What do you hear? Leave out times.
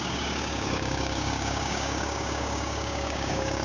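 John Deere 5405 tractor's diesel engine running loud and steady close by.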